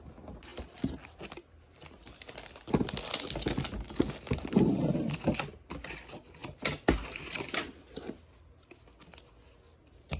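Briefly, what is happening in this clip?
Hands handling phone repair parts and their packaging: plastic wrapping rustling and crinkling, with irregular clicks and light knocks as items are picked up and set down.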